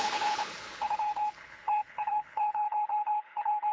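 Morse code: a single high-pitched beep keyed on and off in a run of short and long tones. Underneath, a hiss fades and cuts out about two and a half seconds in.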